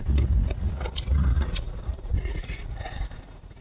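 Keys jangling on their ring as a key is turned in the lock of an RV compartment door. There are several sharp clicks of the lock and latch in the first two seconds, followed by quieter handling as the door is swung open.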